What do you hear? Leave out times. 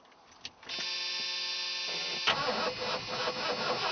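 Old pickup truck being started: two small clicks of the ignition key.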